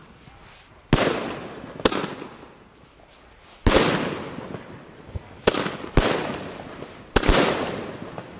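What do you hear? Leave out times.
Pangu 'Brasilian Box' 114-shot fireworks cake firing.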